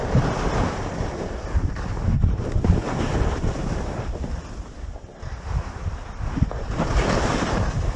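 Wind buffeting the microphone of a moving skier, with the hiss of skis carving across groomed snow swelling and fading with the turns.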